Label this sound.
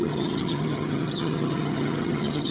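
bird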